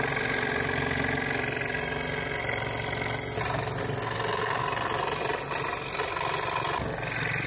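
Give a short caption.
Scroll saw running, its blade reciprocating through a thin wooden ukulele top to cut out a sound hole: a steady motor hum under the rasp of the cut.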